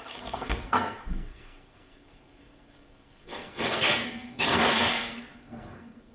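A glass bowl set down with a sharp clack on a granite countertop, followed by a few light knocks. About three and a half and four and a half seconds in come two longer rolling slides as a dishwasher rack is pulled out and pushed back in.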